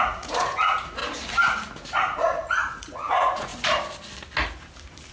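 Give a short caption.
Five-week-old Goldendoodle puppies yipping and barking in play.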